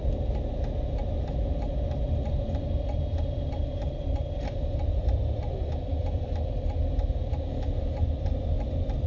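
A car engine running steadily, heard from inside the cabin as a low rumble with a constant hum. Faint regular ticks come about three times a second.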